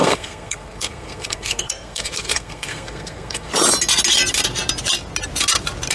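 Thin metal plates of a flat-pack folding camp stove clicking and clinking as they are slotted together by hand. Two longer scraping sounds come at the start and about four seconds in.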